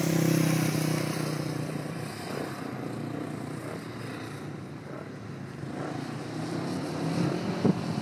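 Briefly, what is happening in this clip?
Speedway motorcycles' single-cylinder engines running on a dirt track.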